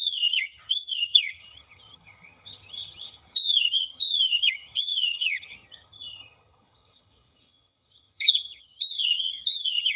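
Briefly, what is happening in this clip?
Oriental magpie-robin (kacer) singing.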